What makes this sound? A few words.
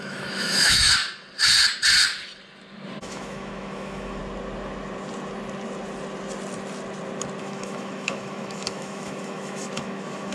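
air blow gun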